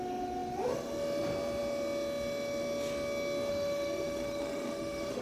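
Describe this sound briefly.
Electric lift motor of a TAWI lifting trolley whining steadily as it raises a pail.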